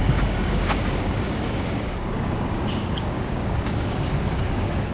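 Steady city street noise from passing traffic: an even low rumble with hiss and a few faint ticks.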